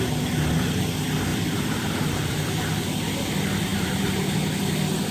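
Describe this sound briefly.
Walk-behind concrete floor grinder (Marrs Products Fast Prep grinder & polisher) grinding a concrete slab, its motor and heads running steadily, together with a DC Tromb 400 dust extractor sucking the dust away through its hose. A loud, even drone with a steady low hum.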